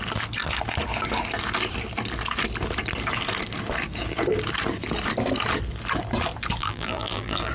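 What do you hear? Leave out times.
Close-miked chewing of kimchi stew: a steady run of small wet clicks and crunches from the mouth.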